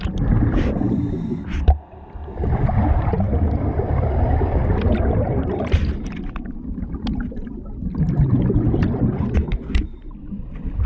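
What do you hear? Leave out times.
Diver breathing underwater through a Kirby Morgan surface-supplied diving helmet.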